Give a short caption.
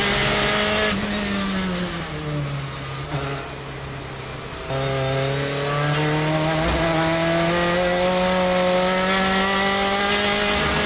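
Gen3 Spec Racer Ford's four-cylinder engine at full racing effort, heard from the cockpit.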